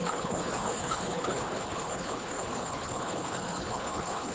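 Insects trilling steadily at a high, unchanging pitch, with a few faint clicks in the first second or so.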